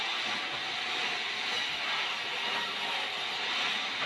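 Sawmill band saw running: a loud, steady hiss with no pauses or changes.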